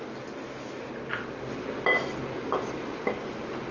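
Kitchen utensils and a metal kadai being handled on the stove: about five light knocks and clinks, the loudest about two seconds in, with a brief metallic ring.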